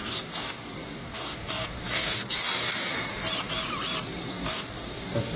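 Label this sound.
surgical suction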